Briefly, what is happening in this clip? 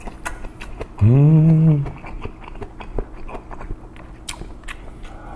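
Close-miked eating of kimchi stew and rice.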